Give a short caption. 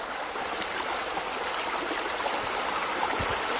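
Running water splashing steadily.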